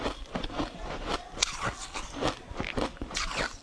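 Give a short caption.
A person biting off and chewing a big chunk of refrozen freezer frost ice: dense, irregular crunching and crackling that keeps going without a break.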